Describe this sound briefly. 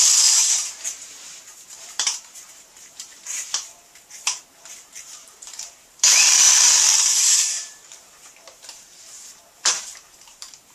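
Handheld corded electric drill with a paint-loaded attachment in its chuck, run in six short bursts.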